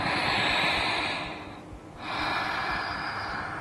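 A woman's slow, audible yoga breaths: two long, soft breaths of about a second and a half each, with a short pause between, paced with the movement of opening and rounding the spine.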